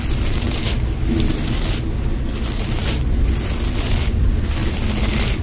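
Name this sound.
fabric rubbing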